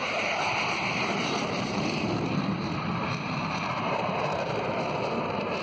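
F/A-18 Super Hornet's twin General Electric F414 jet engines running at full power as the fighter pulls up into a steep maximum-effort climb: a loud, steady jet roar.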